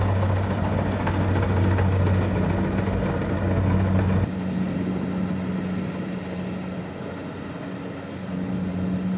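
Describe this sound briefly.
Kubota DC-70 Plus rice combine harvesters running under load while harvesting: a steady diesel engine drone with the machinery's mechanical noise, rising and falling a little.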